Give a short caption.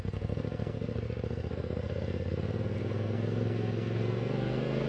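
Polaris RZR Turbo's turbocharged twin-cylinder engine running through a Trinity Racing Stage 5 dual exhaust with only spark arresters and no quiet cores.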